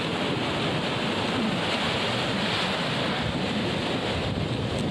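Heavy surf breaking and washing up the beach in a steady noise, with wind buffeting the microphone in a low rumble. The sea is rough from a low-pressure system.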